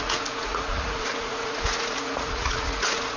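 Clear zip-lock plastic bag crinkling and crackling as it is opened and a white cardboard box is slid out, in irregular sharp crackles. A faint steady hum runs underneath.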